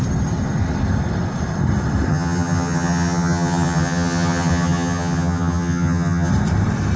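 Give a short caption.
Steady road and engine noise of a moving vehicle, heard from inside the cabin, with a few faint clicks.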